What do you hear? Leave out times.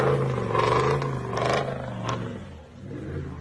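Toyota Land Cruiser 79-series ute engine revving up and down in pulses as it drives through muddy ruts.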